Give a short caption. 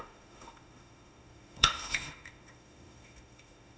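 Small plastic measuring cups and a spatula clinking against a ceramic mixing bowl and being set down on a stone countertop as ingredients go in. Three sharp clinks.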